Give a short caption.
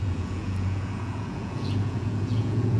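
Steady low rumble of road traffic.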